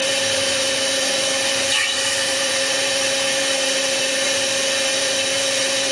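Hydraulic pump unit running with a steady whine over a constant hiss.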